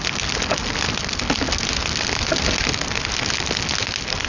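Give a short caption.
Newly lit campfire crackling, with many irregular sharp pops and snaps over a steady hiss.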